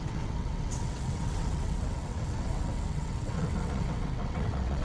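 An EMU1200 electric multiple unit heard from inside the carriage as it pulls away from a station: a steady low rumble from the running gear and traction equipment.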